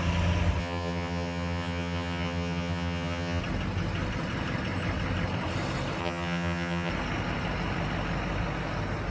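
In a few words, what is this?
vehicle engine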